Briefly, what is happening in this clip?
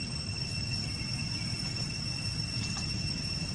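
Steady, high-pitched drone of insects holding two even tones, over a steady low rumble, with a few faint clicks.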